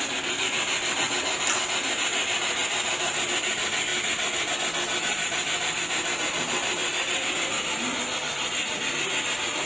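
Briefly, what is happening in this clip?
Steady hissing static with a fast, even pulsing, broken by a couple of faint ticks.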